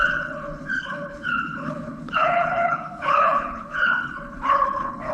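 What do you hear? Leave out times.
Pack of rabbit-hunting hounds baying on a rabbit's trail: several dogs giving voice at once in overlapping drawn-out bawls, the sign of hounds running a hot track.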